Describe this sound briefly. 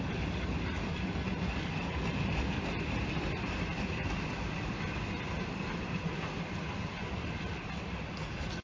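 Model railway train running along the layout's track.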